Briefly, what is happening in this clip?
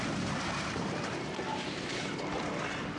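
Pool water sloshing and splashing around inflatable water-walking balls, with wind noise on the microphone.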